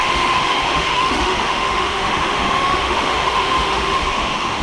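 High Capacity Metro Train (HCMT) electric multiple unit running past a station platform: steady rolling rumble with a steady high whine, easing slightly toward the end.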